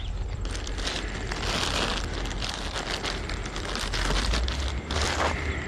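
Dog treats being handled and broken up by hand, a run of quick crinkles and crackles over a low rumble, with a brief falling squeak about five seconds in.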